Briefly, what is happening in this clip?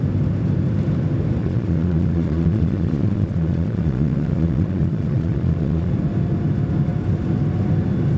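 Cabin noise of a Boeing 737-800 on its take-off roll: the CFM56-7B engines at take-off thrust and the rumble of the wheels on the runway, a loud, steady noise.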